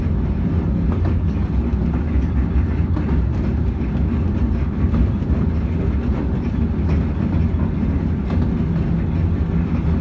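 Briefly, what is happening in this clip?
Ravenglass & Eskdale miniature railway carriage running along the track.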